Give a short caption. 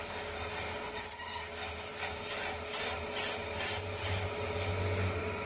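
Metal lathe spinning a steel truck rim while a cutting tool works its surface.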